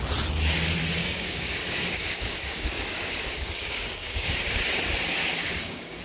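Garden hose spray nozzle hissing as water sprays onto plants, stopping about five and a half seconds in.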